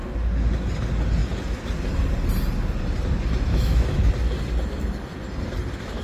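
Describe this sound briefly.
Container wagons of a freight train rolling slowly past, wheels clacking over rail joints with some wheel squeal.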